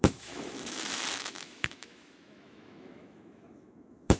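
Multi-shot consumer fireworks cake firing: a loud bang about a quarter second in, followed by about a second of noise that dies away, and a smaller pop. Near the end the next shot goes off with two sharp bangs in quick succession.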